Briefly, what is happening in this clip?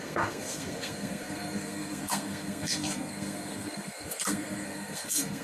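About a dozen sharp clicks at irregular intervals over a low steady hum: the HF linear amplifier's relays switching as the transceiver changes band and keys it into transmit.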